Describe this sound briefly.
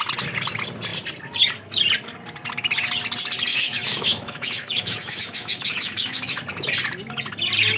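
A flock of budgerigars chattering continuously, many fast chirps, warbles and squawks overlapping.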